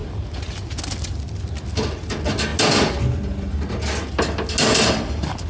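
Wire rabbit transport cage clanking twice, about two seconds apart, each a sharp metal hit with a brief rattle after it, as its compartment hatches are worked while live rabbits are taken out one by one. Faint scuffling in between.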